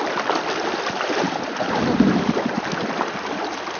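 Water sloshing and splashing as two people wade waist-deep through a lake, pushing through it with their legs and hands, with a louder surge of water about two seconds in.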